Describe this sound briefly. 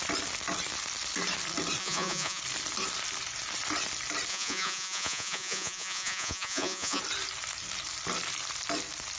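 Sliced red onions and garlic sizzling in hot cooking oil in a frying pan while being stirred, with frequent sharp clicks and scrapes of the spatula against the pan. This is the sauté of the garlic-and-onion base.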